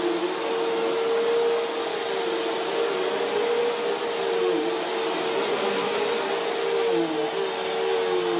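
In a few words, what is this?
vacuum cleaner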